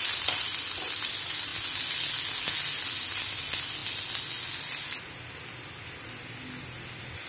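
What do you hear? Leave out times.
Chopped onions sizzling in hot oil in a frying pan as they are browned, stirred with a spatula, with a few faint scrapes.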